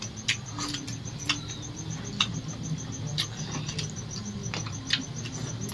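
A cricket chirping steadily in a fast, even pulse, about seven chirps a second, with a few sharp clicks over it.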